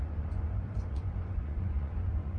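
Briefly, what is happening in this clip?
Search-and-rescue helicopter hovering close by: a steady, heavy low rumble.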